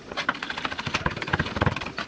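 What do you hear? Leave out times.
Chef's knife chopping on a wooden cutting board: fast runs of sharp taps as garlic is minced, broken by short pauses.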